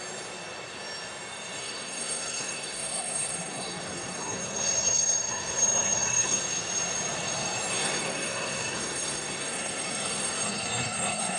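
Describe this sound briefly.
Freight train of loaded tank cars rolling through a tight curve, the wheels squealing against the rails over a steady rolling rumble.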